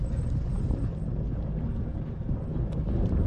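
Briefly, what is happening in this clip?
Off-road pickup truck driving up a dirt mountain track: steady engine and tyre noise, with scattered sharp ticks.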